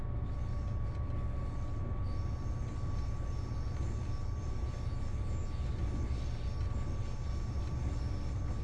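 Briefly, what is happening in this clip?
Locomotive running light, heard from inside the cab.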